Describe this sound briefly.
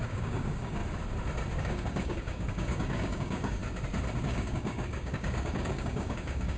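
Freight train cars rolling steadily past: a continuous rumble of steel wheels on rail with a rapid clickety-clack as the wheels cross rail joints and the diamond crossing.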